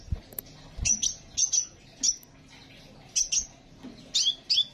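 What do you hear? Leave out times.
Crimson sunbird calling.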